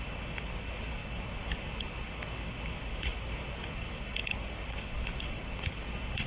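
Plastic Lego bricks clicking as they are handled and pressed together: scattered small clicks, with two sharper ones about three seconds in and near the end.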